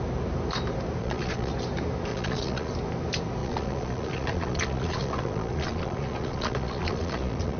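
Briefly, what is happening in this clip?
Hands mixing chili-marinated stingray pieces in a stainless steel bowl.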